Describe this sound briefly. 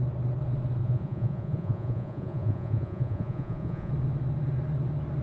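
Steady low rumble with a faint constant hum above it, unbroken and without distinct events.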